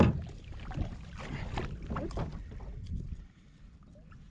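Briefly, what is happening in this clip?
Irregular splashing and knocks against a fishing kayak as a large yellowtail is fought at the side and the angler tries to gaff it.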